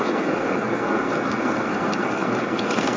Roy H. Park School of Communications, Ithaca, NY, USA - Geese on ice
Geese walking on ice whilst pecking the ground for food. Constant HVAC drone is audible, along with occasional goose honks, wing flapping, truck sounds and human voices.
Recorded with a Sennheiser ME 66
Tompkins County, New York, United States, February 2021